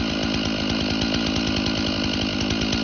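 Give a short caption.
Stihl MS461 two-stroke chainsaw idling.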